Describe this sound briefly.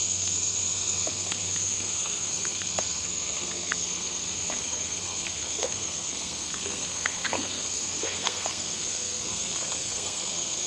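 Outdoor nature ambience: a steady high insect drone throughout.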